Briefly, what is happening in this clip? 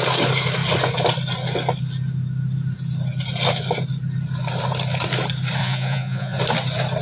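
Weeds and grass being pulled up by hand, with irregular rustling and tearing of stems and leaves, over a steady low hum.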